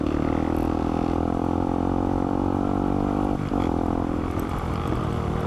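A single-cylinder four-stroke dirt bike engine running at a steady throttle while riding along, heard up close from the bike. Its pitch dips briefly a little under three and a half seconds in, then holds steady again.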